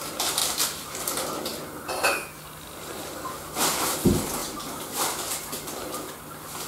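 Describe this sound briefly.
Scattered light knocks and clatter in a quiet room.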